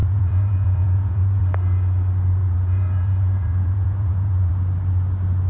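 Deep, steady hum of the great Salvator bell, a large bronze tower bell, still sounding after being struck. Faint higher overtones fade in and out, and there is a single faint click a little under two seconds in.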